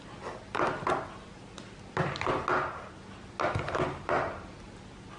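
Metal spoon knocking and scraping against a thin plastic tub while stirring wet slime: sharp clacks in three small clusters, about eight in all.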